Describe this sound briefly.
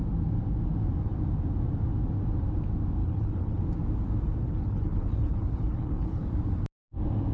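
Steady low road and engine rumble heard from inside a Renault Captur's cabin while cruising at highway speed.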